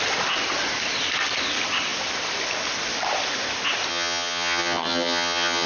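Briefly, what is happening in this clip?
A swimmer's strokes and kicks splashing in river water.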